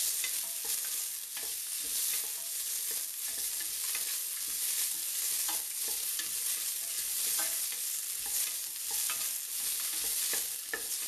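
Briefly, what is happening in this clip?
Sliced shallots and onion sizzling in hot oil in a metal pan, with a spoon scraping and knocking against the pan many times as they are stirred and sautéed.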